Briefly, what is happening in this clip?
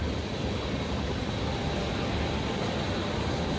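Freight train with several diesel locomotives approaching and passing close by.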